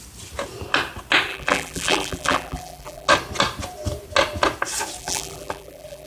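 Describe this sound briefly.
A kitchen knife cutting and scraping nopal cactus pads on a cutting board: irregular clusters of sharp knocks with scraping in between.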